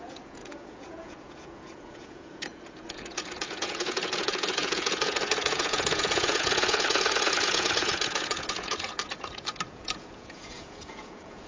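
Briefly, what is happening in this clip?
Hand-cranked Singer 66K sewing machine stitching.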